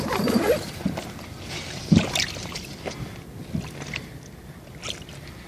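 Water sloshing and splashing, with one sharper splash about one and a half seconds in, as a large carp is handled in the water for release.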